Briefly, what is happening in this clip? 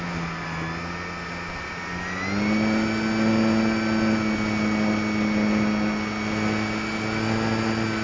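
HobbyKing Walrus glider's electric motor and propeller running under power, picked up by the wing-mounted camera.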